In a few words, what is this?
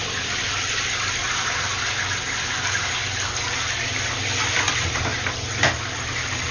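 running water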